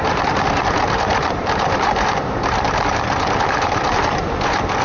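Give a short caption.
Steady, dense rumbling noise with hiss, without a clear rhythm or pitch.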